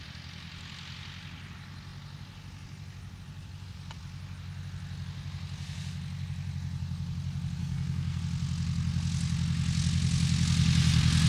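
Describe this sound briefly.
Aeronca L-3 light plane's 65 hp Continental flat-four engine and propeller running steadily as the plane comes in low over the field, growing louder as it nears.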